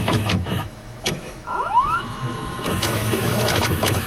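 A VCR's tape mechanism starting to play a tape, as a stock effect. There are a few sharp clicks and clunks and a motor whirring over a low hum, with a brief rising whine about halfway through.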